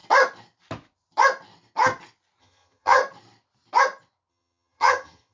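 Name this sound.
dog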